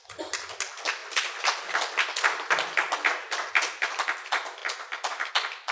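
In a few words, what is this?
applause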